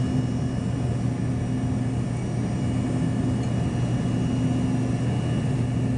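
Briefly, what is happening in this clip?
Cabin noise of an Embraer regional jet climbing out after take-off: the engines at climb power give a steady, loud drone with a low hum that throbs slowly and faint steady whines above it.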